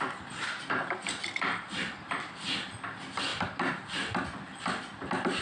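Carving chisel cutting into solid akashmoni (acacia) wood in repeated short strokes: sharp knocks and slices, irregular, about one or two a second.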